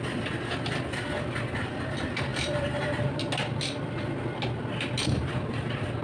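Socket wrench clicking and metal tools clinking on the cylinder head of a Mitsubishi 4D34 engine as its head bolts are run down: scattered sharp clicks at uneven intervals, the loudest near the end.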